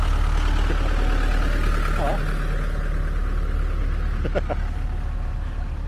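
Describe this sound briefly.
Diesel engines of vintage tractors running as a line of them drives past one after another, a steady low engine note that carries on without a break.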